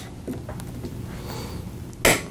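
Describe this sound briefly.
A handful of sharp clicks and snaps.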